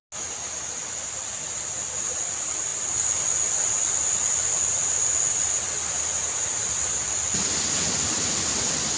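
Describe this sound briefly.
Insects giving a steady, high-pitched drone.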